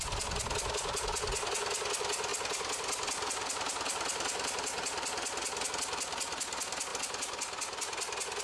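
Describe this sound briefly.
Rebuilt turbocharged tractor diesel engine running steadily on an open stand with a fast, even pulsing beat, on its first start after the rebuild.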